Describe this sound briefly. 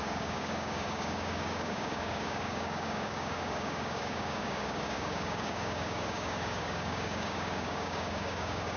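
Steady machinery hum in a dairy barn: one or more motors running without pause, with a low, even drone that holds its pitch.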